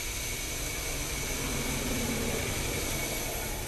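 Steady mechanical hum and hiss with a few fixed tones, unchanging throughout; no distinct clicks or knocks stand out.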